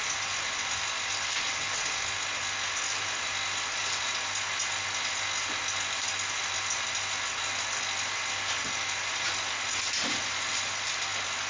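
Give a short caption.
Steady hiss and hum of a vacuum pump drawing down a resin-infusion bag over a carbon-fibre layup.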